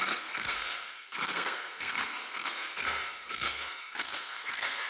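Cordless DeWalt impact driver run in short bursts, about two a second, as it spins in and snugs down the water pump bolts on a Honda D16 engine block.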